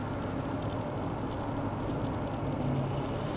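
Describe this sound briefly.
Steady road and engine noise inside the cabin of a Nissan GT-R R35 cruising on an expressway, with a constant low hum.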